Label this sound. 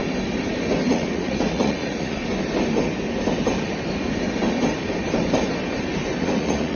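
passing train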